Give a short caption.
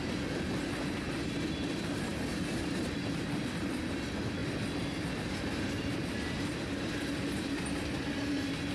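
Freight train cars (tank cars and covered hoppers) rolling steadily past over the crossing, their steel wheels running on the rails at a constant loud level.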